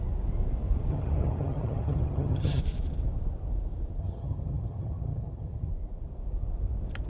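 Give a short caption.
Wind rushing over the microphone of a camera carried through the air on a tandem paraglider flight: a steady loud rumble.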